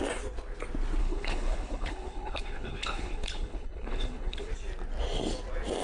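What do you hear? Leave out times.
Close-miked eating of pan-fried pork buns (shengjian bao): bites into the bun, wet mouth clicks and chewing, heard as scattered sharp clicks and short crackly patches. A steady low hum runs underneath.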